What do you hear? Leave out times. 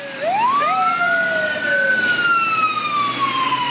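Fire truck sirens wailing.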